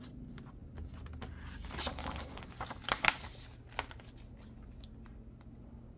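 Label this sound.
paper insert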